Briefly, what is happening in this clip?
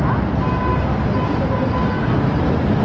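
Steady low rumble of engines and street traffic, with voices in the background.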